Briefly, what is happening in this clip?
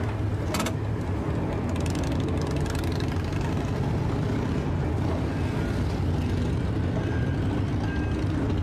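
Heritage tram SSB 24 running along street track, heard from on board: a steady low rumble of its motors and wheels on the rails.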